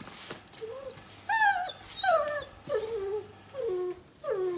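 Dog whining: five drawn-out cries, each falling in pitch, coming about one every three-quarters of a second from about one and a half seconds in.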